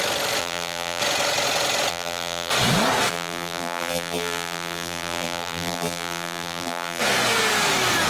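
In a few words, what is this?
car engine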